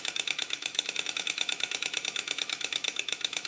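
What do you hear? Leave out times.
A small flame-licker (vacuum) model engine running steadily, its metal valve curtain and linkage making a rapid, even clicking as the spirit-lamp flame is drawn in and the flywheel spins.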